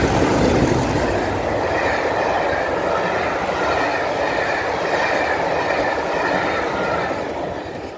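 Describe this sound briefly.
A pair of Class 50 diesel locomotives with English Electric V16 engines passes at speed hauling a train.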